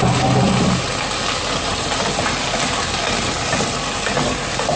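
Shrimp frying with garlic, onion and ginger in a pot on a gas burner: a steady sizzle, with a sharp knock at the start and a few light clicks of the wooden spoon later.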